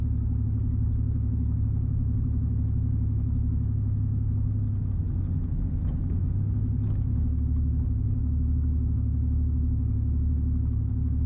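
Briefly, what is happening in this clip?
1994 Chevy S10 pickup's straight-piped exhaust, with no muffler, droning loud and low while cruising, heard from inside the cab.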